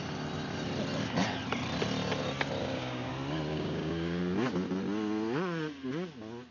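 2003 Suzuki RM125 two-stroke motocross engine running at a steady low speed, then revved up and down several times in quick blips over the last couple of seconds.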